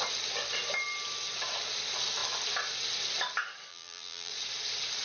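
Chicken pieces searing in lard in a cast-iron pan, sizzling steadily, with a few light clicks. The sizzle drops away briefly about three and a half seconds in, then builds back.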